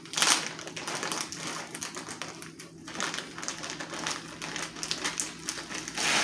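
Ice cubes clicking and rattling against each other inside a plastic zip-top bag, with the bag crinkling, as the bag of ice and salt is shaken and kneaded to freeze ice cream mix in an inner bag. The rattle gets louder and denser near the end.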